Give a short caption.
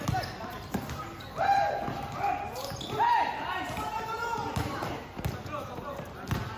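A basketball bouncing on a hard court during play: several separate thuds scattered through the moment, among players' shouts and calls.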